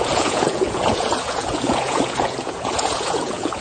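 Shallow lake water lapping and sloshing close to the microphone: a steady wash of small splashes and gurgles.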